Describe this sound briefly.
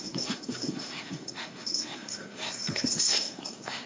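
A corgi at play with a feather wand toy: its breathing and small noises of excitement, mixed with many short clicks and scuffles.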